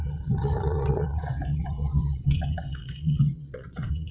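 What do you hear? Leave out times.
Low steady rumble of a car's engine and tyres at low speed, heard from inside the cabin, with scattered faint clicks and creaks on top.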